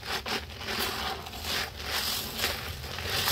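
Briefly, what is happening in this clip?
Soap-soaked sponges squeezed and kneaded by gloved hands, making a running series of irregular wet squelches and crackling foam.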